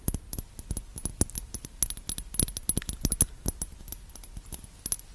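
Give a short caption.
Fingernails tapping and clicking on a small metal-and-glass mini perfume bottle.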